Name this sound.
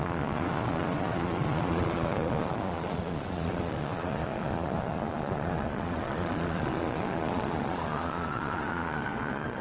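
fire engine siren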